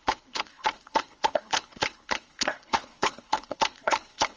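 Heavy cleaver chopping dried red chillies on a round wooden chopping block: a steady run of sharp knocks, about three to four a second.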